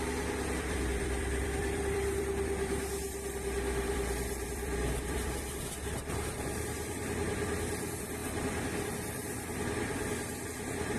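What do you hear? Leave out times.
Water well drilling rig's engine and hydraulics running steadily under load as the drill string turns in the borehole.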